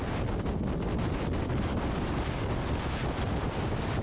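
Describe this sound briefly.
Steady wind rush on the microphone of a motorcycle riding at road speed, with the bike's running engine and road noise underneath.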